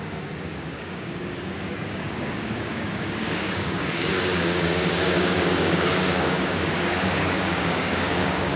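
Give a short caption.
Engines of a pack of small winged sprint cars racing on a dirt oval inside a covered arena.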